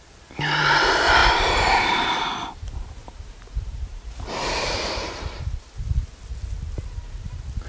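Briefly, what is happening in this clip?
A woman breathing deeply and audibly.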